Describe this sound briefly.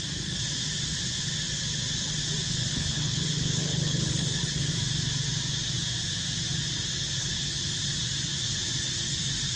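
Steady drone of insects chirring in several high, unbroken bands, over a low background rumble.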